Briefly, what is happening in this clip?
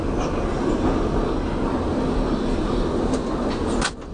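Metro train running through a tunnel: a steady rumble of wheels on the rails.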